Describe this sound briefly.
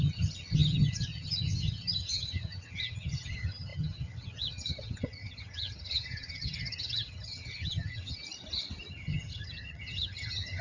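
Small birds chirping throughout.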